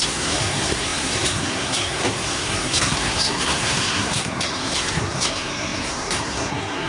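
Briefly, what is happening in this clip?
Automatic heat-shrink film wrapping machine running as it wraps a row of tissue boxes: a steady mechanical running noise with frequent irregular clicks and knocks.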